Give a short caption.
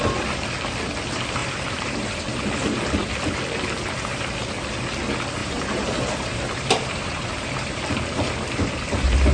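Batter-coated chicken thigh pieces deep-frying in a large wok of hot oil: a dense, steady sizzle with crackles and scattered pops. A steady low hum runs underneath.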